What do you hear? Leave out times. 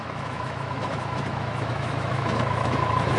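Miniature railway train, a 5-inch gauge locomotive with a riding car, running on a raised track: the wheels rattle and ring on the rails, growing louder as it comes close and passes.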